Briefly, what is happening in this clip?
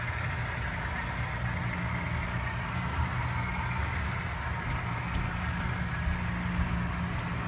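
HO scale model freight train running on the layout.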